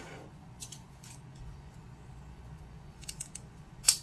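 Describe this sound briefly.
Plastic building bricks clicking and snapping together as they are pressed on by hand: irregular sharp clicks, a few much louder than the rest, over a faint steady low hum.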